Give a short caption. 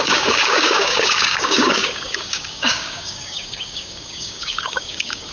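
Lake water splashing, sloshing and trickling as a triangular fishing net is worked through it.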